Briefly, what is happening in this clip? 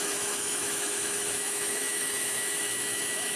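1963 Chrysler Turbine car's A-831 gas turbine engine running steadily: a constant airy rush with a steady high whine over it, and no change in speed.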